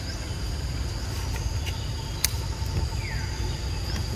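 Forest ambience: a steady high-pitched insect drone with short rising chirps now and then, over a low rumble. A single sharp click comes about halfway through, and a brief falling squeak a little after it.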